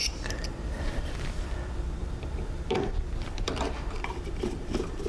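Hand screwdriver turning a screw into the panel's faceplate and wooden fascia: scattered clicks and scrapes, the clearest around two and a half and three and a half seconds in, over a steady low hum.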